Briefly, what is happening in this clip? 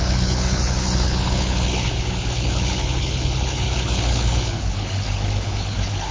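Diesel tractor engines running hard under load, pulling a stuck, fully loaded sugarcane trolley through mud and water.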